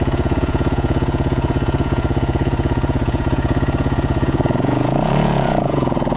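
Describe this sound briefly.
Dirt bike engine idling steadily close by.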